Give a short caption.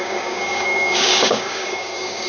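Electric pottery wheel running steadily, its motor giving a low hum with a high, steady whine.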